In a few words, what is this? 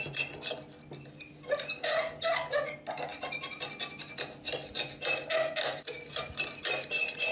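fork, alarm clock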